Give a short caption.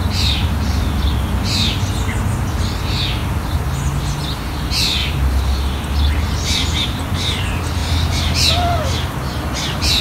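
Small birds chirping, many short high calls coming irregularly throughout, over a low steady rumble.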